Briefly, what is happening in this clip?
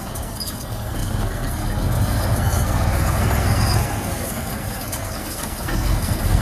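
Heavy dump truck's diesel engine running.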